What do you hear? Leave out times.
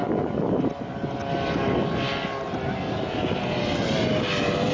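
Gas-engined RC Spitfire warbird, a 3W 85 petrol engine swinging a three-blade propeller, flying overhead with a continuous engine drone.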